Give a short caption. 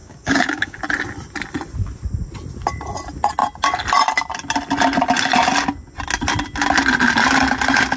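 Insects, crickets among them, chirring steadily in the background.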